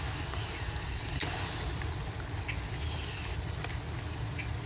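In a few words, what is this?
click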